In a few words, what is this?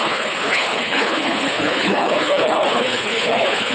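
blower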